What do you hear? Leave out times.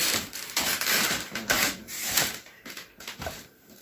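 A sharp click.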